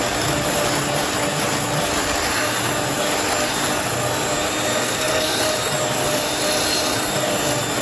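Electric hand mixer running steadily, its wire whisk beaters whipping egg whites toward stiff peaks in a glass bowl.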